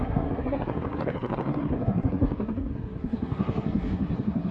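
Boeing Chinook tandem-rotor helicopter in flight, its two rotors giving a fast, steady blade chop.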